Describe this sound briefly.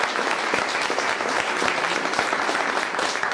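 Audience applauding.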